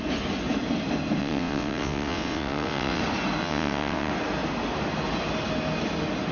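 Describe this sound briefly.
Freight train cars rolling past on the rails: a steady rolling noise of steel wheels on track with scattered sharp clacks.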